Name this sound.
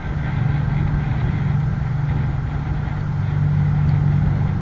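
bicycle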